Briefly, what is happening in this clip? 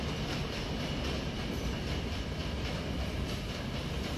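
Freight train of covered hopper cars rolling past close by, the loud, steady noise of its steel wheels running on the rails.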